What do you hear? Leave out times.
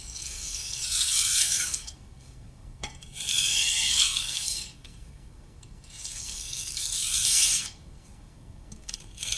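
Knife blade being stroked along a Naniwa Professional (Chosera) 600-grit whetstone.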